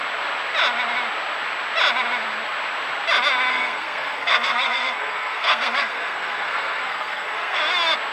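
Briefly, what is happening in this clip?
North American porcupines vocalizing.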